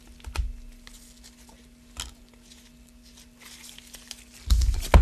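Panini Prizm football trading cards being flipped through in gloved hands: a few light ticks and slides, then a louder bout of knocks and rustling near the end. A faint steady hum runs underneath.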